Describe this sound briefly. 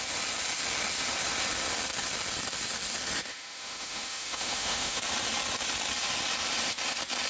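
Carbon air arc gouging: the compressed-air jet and arc hissing loudly as the gouging rod cuts a groove in a seized steel nut on a hydraulic cylinder rod.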